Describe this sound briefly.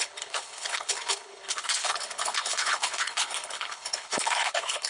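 Wooden slats clicking and knocking as they are handled and fitted around a cylindrical form.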